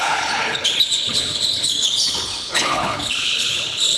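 Basketball game sounds on a gym's hardwood floor: the ball bouncing, sneakers squeaking, and players' voices calling out.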